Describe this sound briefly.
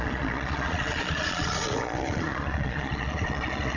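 Walk-behind hand tractor's single-cylinder diesel engine chugging steadily under load as it ploughs a flooded rice paddy.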